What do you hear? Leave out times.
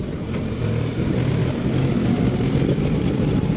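Motorcycle tricycle (motorcycle with sidecar) engine running steadily on the move, heard from the sidecar.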